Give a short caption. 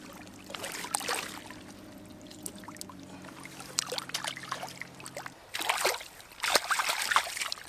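Shallow river water splashing and trickling irregularly around hands cleaning a freshly gutted bass.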